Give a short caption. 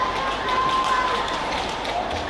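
Badminton rally: court shoes squeaking on the court mat in short drawn-out squeals as the players move.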